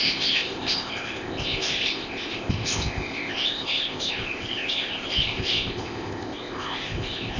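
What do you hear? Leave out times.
A flock of Khaki Campbell ducklings peeping continuously, many high calls overlapping, with low scuffling and thumps from the birds moving around.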